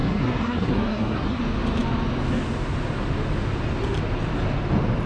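Steady city street ambience: a constant wash of traffic noise, with a low hum that drops away about halfway through.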